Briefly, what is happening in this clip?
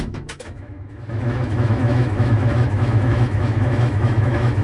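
A few knocks and a sharp click.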